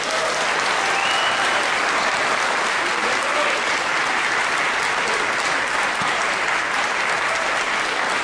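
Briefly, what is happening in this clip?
Audience applauding, breaking out suddenly and holding steady.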